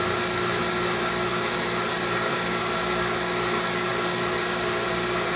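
A 7 CFM vacuum pump running with a steady, unchanging hum, pulling a deep vacuum on a small jar of water.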